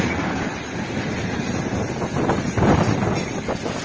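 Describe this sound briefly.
Long freight train of tank cars rolling past.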